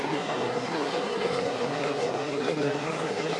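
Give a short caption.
A field of race cars running together on the track, many engine notes layered at once in a steady loud sound.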